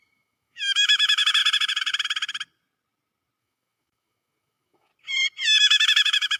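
Prinia (prenjak) giving harsh, rapid chattering distress calls, the call of a trapped prenjak used as a lure. Short notes open it, then two long bursts of fast chattering about two seconds each, the second starting about five seconds in.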